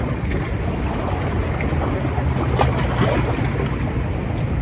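Steady low rumble of wind and water, with a light click about three seconds in.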